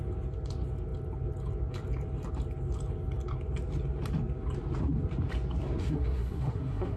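A person chewing a piece of fried chicken strip close to the microphone, with many faint mouth clicks. There is a louder thump about five seconds in.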